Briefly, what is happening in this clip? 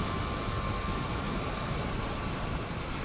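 Steady rush of wind and road noise with the Triumph Trident 660's inline three-cylinder engine running underneath, the motorcycle cruising at road speed.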